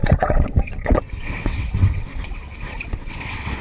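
Bath water sloshing and splashing against a GoPro's waterproof housing sitting in a tub of water, with a quick run of sharp knocks and splashes in the first second, then a quieter, steady wash of water.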